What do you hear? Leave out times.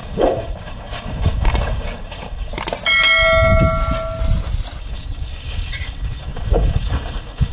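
Hooves of a pair of bullocks and the rumble of their wooden-wheeled cart on a dirt track, coming closer.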